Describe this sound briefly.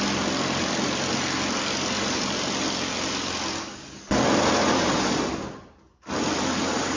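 A handheld power tool run in long bursts on the truck's bench-seat mounting bolts, a steady noisy whir.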